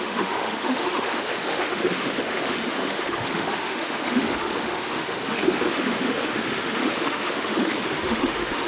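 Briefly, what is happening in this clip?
Creek water rushing steadily over and around a log jam, a constant splashing flow.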